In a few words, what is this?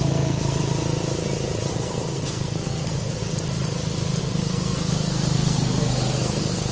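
motor vehicle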